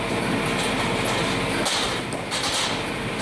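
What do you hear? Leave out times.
Firewood cleaner's rotating steel-bar drum running, with split logs tumbling and clattering against the bars: a continuous rumble broken by irregular knocks, over a steady hum.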